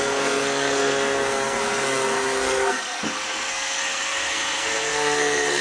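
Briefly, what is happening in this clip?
Electric angle grinder with an abrasive disc cutting through a plastic tail-light housing. The motor's whine sinks and rises in pitch as the disc bites into the plastic and eases off, with a few brief let-ups.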